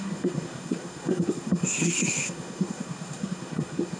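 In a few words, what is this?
footsteps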